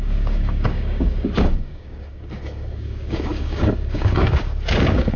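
Bags and clothing shifted around in a car's luggage compartment: rustling with knocks and thumps, the loudest a sharp thump about one and a half seconds in, over a steady low rumble.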